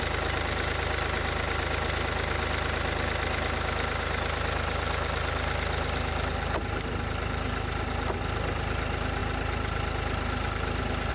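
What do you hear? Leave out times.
Hitachi ZW40 wheel loader's diesel engine idling steadily just after a cold start.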